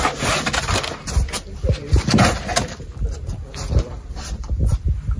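A boulderer's forceful, breathy exhales of effort while pulling through moves on a sandstone boulder, two of them, the louder about halfway through, with short scuffs and taps of shoes and hands on the rock.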